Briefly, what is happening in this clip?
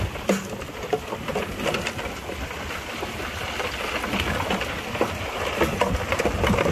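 Heavy diesel earthmoving machinery working loose rock: a continuous rumble and clatter of rock with engines running under load.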